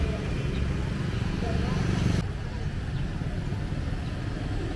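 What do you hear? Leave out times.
Street traffic passing close by.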